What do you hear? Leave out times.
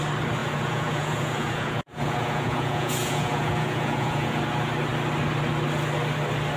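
Steady hum of sack-conveyor machinery running, with two short hisses of air.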